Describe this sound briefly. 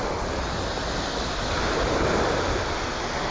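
Small waves of the English Channel breaking on a shingle beach.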